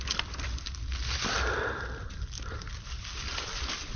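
Dry fallen leaves crunching and sticks snapping and scraping as someone pushes through a tangle of dead branches on the forest floor, in a run of irregular sharp crackles.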